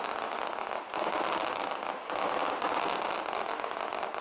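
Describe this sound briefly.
Feu de joie.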